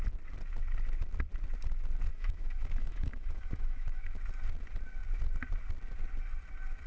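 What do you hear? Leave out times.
Mountain bike rolling fast down a rough gravel track, heard from a camera carried on the ride: constant low rumble with many rattling clicks from the stones.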